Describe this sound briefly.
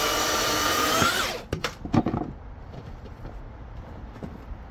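Milwaukee M18 dual-battery chainsaw with an Oregon LGX .325 full-chisel chain running at full speed in a hardwood cut.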